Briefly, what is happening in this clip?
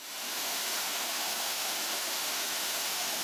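Nabegataki Falls, a wide veil of water dropping over a rock overhang into its pool, pouring steadily: a constant, hissing rush of falling water.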